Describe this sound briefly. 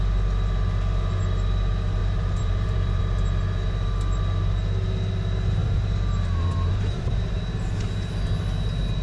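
Tractor engine running, heard from inside the cab while towing a grain wagon.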